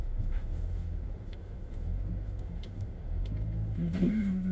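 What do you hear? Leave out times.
Jeep engine running, heard from inside the cab, as the Jeep reverses away from a flooded creek crossing.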